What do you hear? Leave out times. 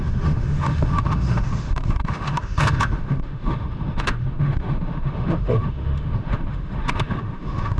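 Outrigger boat's engine running steadily underway, a loud continuous low rumble, with a few short sharp clicks over it.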